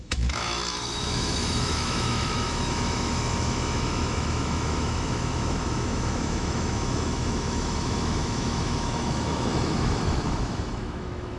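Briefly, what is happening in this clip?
Air-conditioner condensing units starting up and running, one after another.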